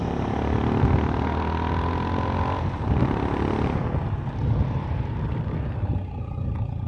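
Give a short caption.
Honda CB350 H'ness air-cooled single-cylinder engine through its stock exhaust, thumping along under way.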